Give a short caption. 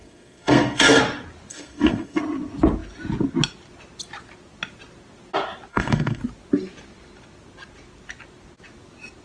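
A metal spoon and a rubber spatula knocking and scraping against a bowl and a plastic food container: scattered clatters and clicks.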